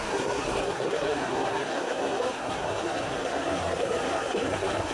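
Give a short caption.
Steady rushing of water from a small stream or outflow.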